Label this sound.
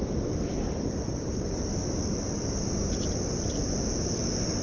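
insect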